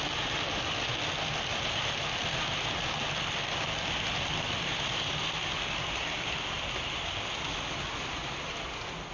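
Model freight train's wheels rolling and clattering on the rails as it passes close by, a steady rushing noise that fades away near the end as the last cars go by.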